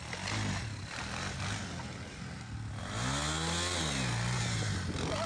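Four-wheel ATV engine running as it is ridden across grass, its pitch climbing and then easing off again, loudest a little past halfway.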